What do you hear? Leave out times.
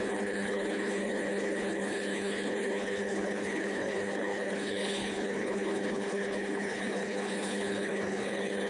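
Cecotec Mambo 8590 kitchen robot running a cooking cycle: a steady motor hum made of a few fixed tones.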